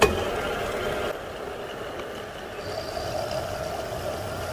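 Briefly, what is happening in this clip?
Vertical milling machine running.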